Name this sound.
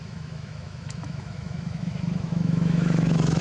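vehicle engine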